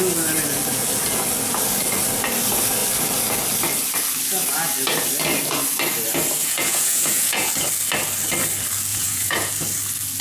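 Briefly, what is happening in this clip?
Garlic and chopped greens sizzling in hot oil in a wok while a steel ladle stirs and scrapes them.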